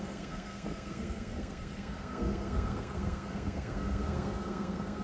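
Steady low rumble with a constant mechanical hum and a thin high tone running through it.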